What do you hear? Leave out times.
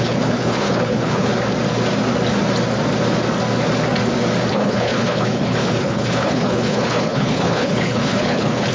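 Early-1980s Montgomery Ward top-loading washing machine agitating through its wash cycle: a steady hum from the motor and transmission under the sloshing and churning of water and clothes in the tub.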